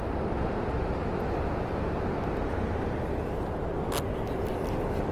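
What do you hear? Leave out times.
Steady rushing of a fast-flowing river.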